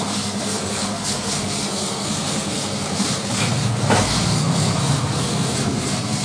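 A cloth duster wiping chalk off a blackboard: a faint rubbing swish in many repeated strokes.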